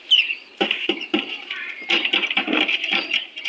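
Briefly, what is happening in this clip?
Lovebirds chattering in a wire cage: a run of high, scratchy chirping mixed with sharp clicks and ticks that come in bursts.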